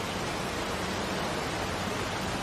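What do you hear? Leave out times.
Steady rain, an even unbroken hiss.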